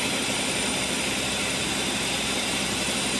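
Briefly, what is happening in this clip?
Ninja countertop blender running steadily, grinding chunks of hard coconut with water into smooth coconut milk.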